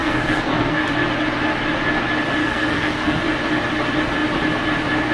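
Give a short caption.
Metal lathe starting up and running steadily with a gear whine in two steady tones.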